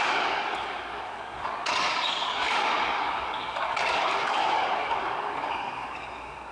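Racquetball rally: a series of sharp smacks of the ball off racquet strings and off the court's walls and floor, each one ringing on in the enclosed court. There are about five, spaced roughly a second or two apart.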